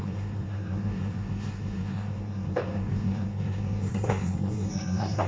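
Vented tumble dryer running just after being started: a steady low hum of motor and fan with a fast regular pulse as the drum turns the laundry, a few knocks, and a thin high whine that comes in about four seconds in. It sounds strained, as the owner puts it, "ganz schön gequält".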